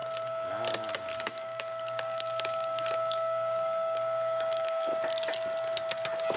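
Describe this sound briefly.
Hydraulic log splitter forcing a log apart.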